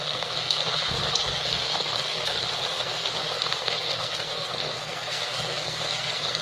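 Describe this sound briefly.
Semolina-and-raw-potato vadas deep-frying in hot oil in a kadhai on high heat: a steady sizzle.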